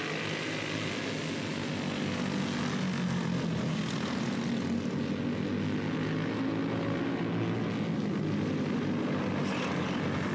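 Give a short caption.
A pack of oval racing go-karts running together, their small engines making a continuous layered drone with slight rises and falls in pitch.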